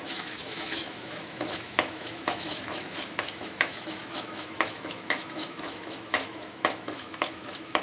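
Ginger-garlic masala with chilli powder and turmeric sizzling in hot oil in a kadai, with a spoon stirring it and scraping and knocking against the pan about twice a second.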